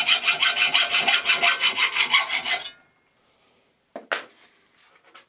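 Hacksaw cutting 3/16 in mild steel plate clamped in a bench vise, with a steady rhythm of strokes that stops about two and a half seconds in. A short knock follows a second later.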